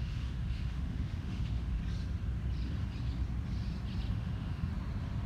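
Small birds chirping in short repeated calls over a steady low rumble; the chirps die away a little past the middle.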